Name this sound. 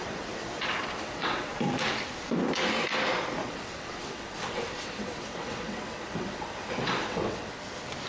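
knocks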